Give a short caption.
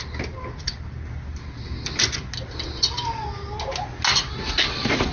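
Sharp clicks and taps of a hand blade and hands working the screen door's bottom sweep as its excess is trimmed at the door edge.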